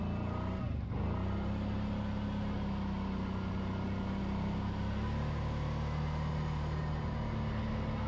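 ATV engine running steadily close to the microphone as the quad rides over snow-covered ice. It dips briefly about half a second in, and its pitch steps down about halfway through.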